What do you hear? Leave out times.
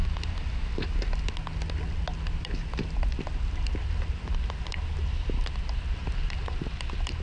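Rain with drops striking the camera as many irregular sharp ticks, over a steady low rumble.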